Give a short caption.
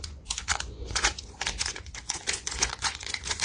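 Foil booster-pack wrapper of a Magic: The Gathering pack crinkling and being torn open. It starts with a few soft clicks.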